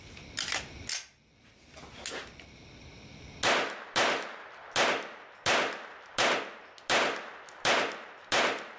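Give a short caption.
Gunshots from a 7.5-inch-barrelled AR-15 pistol (PDW). A few scattered shots come first.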